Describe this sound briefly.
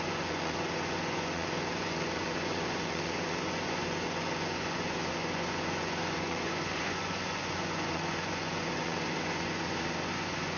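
Film projector running with a steady mechanical whir and hum.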